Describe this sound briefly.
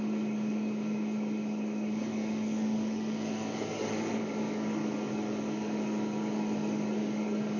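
CNC vibrating-knife cutting machine running while it cuts multilayer sound insulation cotton: a loud, steady hum.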